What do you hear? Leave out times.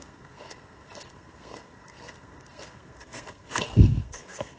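Worn heater blower motor from a Mk6 Ford Fiesta ST150, its squirrel-cage fan spun by hand.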